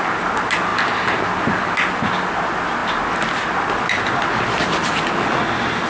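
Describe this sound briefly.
Light, irregular clicks and ticks of a plastic hook working rubber bands over the pegs of a plastic rainbow loom, a few of them sharper, over a steady faint hiss.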